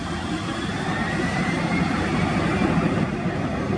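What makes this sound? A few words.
jet engine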